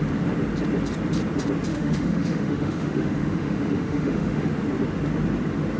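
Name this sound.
marker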